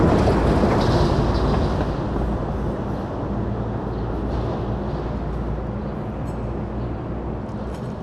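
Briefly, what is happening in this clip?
A large vehicle passes close by.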